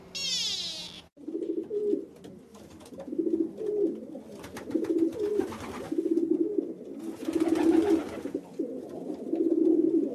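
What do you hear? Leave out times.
Nicobar pigeon cooing.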